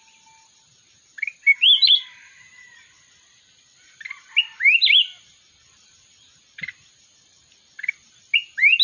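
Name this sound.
bulbul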